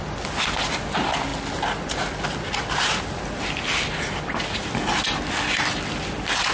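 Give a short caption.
Small gel polish bottles being handled and set down.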